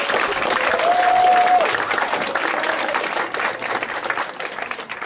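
Audience applauding with dense clapping. One voice cheers in a short held call about a second in, and the clapping thins and fades near the end.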